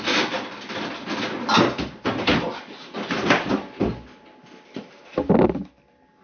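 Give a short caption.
Handling noise from a tumble dryer being pulled and lifted off a stacking frame on a washing machine.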